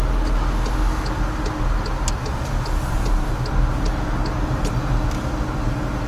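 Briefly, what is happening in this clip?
Car driving, heard from inside the cabin: a steady low rumble of engine and tyres on the road.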